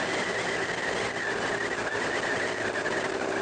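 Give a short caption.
Sport motorcycle running at road speed, its engine note wavering a little with the throttle under a steady rush of wind on the helmet-mounted camera's microphone.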